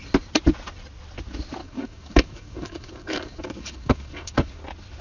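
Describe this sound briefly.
Scattered clicks and knocks of a car headlight's plastic housing and lens being handled and pressed together on a table.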